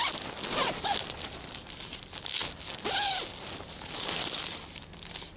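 Zipper on a nylon tent being pulled in several short runs, some rising in pitch as the slider moves, the sharpest a little after two seconds in, with light rustling of the tent fabric.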